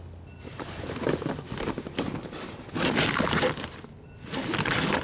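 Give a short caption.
Rummaging through things on a cluttered workbench: irregular rustling and crinkling with scattered clicks and light knocks as items are moved, coming in several spells with short lulls between them.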